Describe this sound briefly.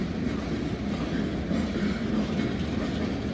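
Freight cars of a Norfolk Southern manifest train rolling past steadily, a loud even rumble of wheels on rail.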